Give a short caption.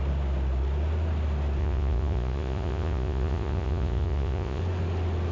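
Starchl U-1200 drum wood chipper running under load, chipping crane-fed logs and blowing the chips out of its spout: a loud, steady deep drone over noisy chipping.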